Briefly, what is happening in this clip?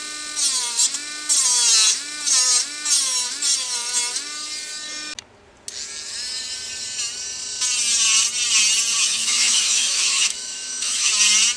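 Handheld mini rotary tool whining in repeated runs as it cuts and sands a round opening in a thin plastic sheet. Its pitch sags each time the bit is pressed into the plastic and climbs back when it is eased off.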